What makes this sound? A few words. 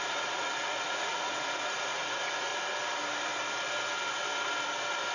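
meat grinder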